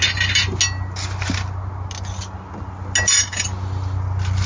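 Small metal and glass pieces clinking and rattling as they are picked up and handled, a few light clicks in the first second and a louder clatter about three seconds in, over a steady low hum.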